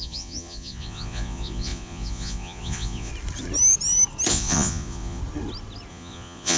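Compound bow shot, the string's release followed about a third of a second later by the arrow hitting a target; near the end the bow is released again with a sharp crack.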